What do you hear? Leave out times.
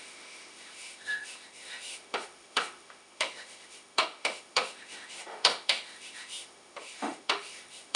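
Chalk writing on a blackboard: an irregular string of sharp taps and short scratches as each stroke of the letters is written.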